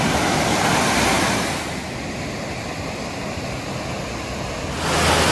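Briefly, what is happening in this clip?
Pacific Ocean surf breaking and washing up a sandy beach, a steady rushing wash.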